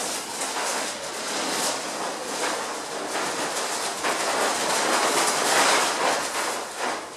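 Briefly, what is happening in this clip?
Steel knockdown knife drawn across partly set spray texture on a drywall patch, flattening the splatter.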